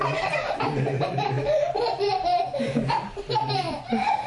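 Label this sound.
child laughing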